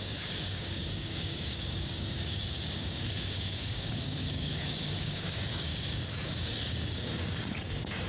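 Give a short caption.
Steady high-pitched chirring of insects.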